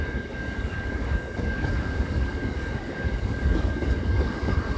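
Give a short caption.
Container freight train's wagons passing at speed.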